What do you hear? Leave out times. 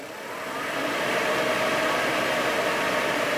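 Motor vehicle running.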